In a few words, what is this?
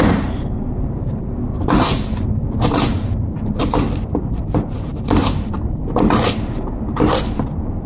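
knife chopping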